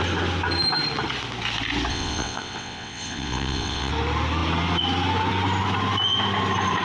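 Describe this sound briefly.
Caterpillar D6R XL bulldozer's diesel engine running steadily under load as the crawler works, with short high squeaks from its steel tracks.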